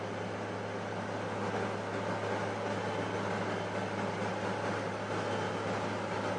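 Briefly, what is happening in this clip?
Large farm tractors' diesel engines running.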